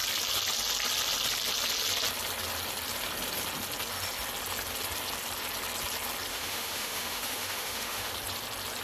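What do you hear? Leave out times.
Chicken pieces and spices sizzling in hot oil in a stainless steel pan, with a steady hiss.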